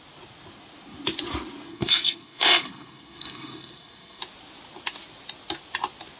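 Scattered small metallic clicks and scrapes of a hook pick and tension wrench working the pins in the keyway of a small Castle 200/20 padlock. The loudest click comes about two and a half seconds in, and a quick cluster comes near the end.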